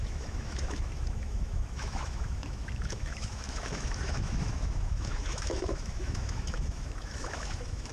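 Water splashing and lapping around a kayak, with irregular small splashes from a hooked tautog thrashing at the surface, over a steady low wind rumble on the microphone.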